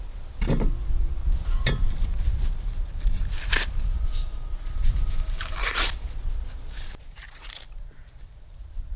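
Dry corn husks and leaves tearing and crackling in several short bursts, as ears of corn are picked or husked by hand.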